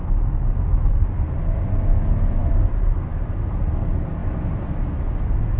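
Steady low rumble of road and drivetrain noise inside the cabin of a Maruti Suzuki Grand Vitara cruising at about 90 km/h.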